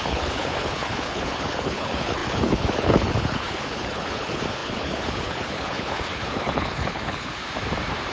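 Dettifoss waterfall thundering as a steady, deep rushing roar, with wind buffeting the microphone in uneven low gusts.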